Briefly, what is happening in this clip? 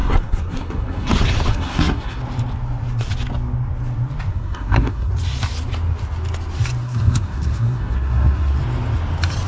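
Scattered clicks and knocks of hand tools working on metal under the bonnet.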